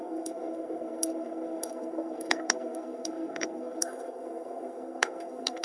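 Scattered light clicks and taps of a metal spoon against a glass dish and pomegranate seeds while juice is poured, over a steady low hum.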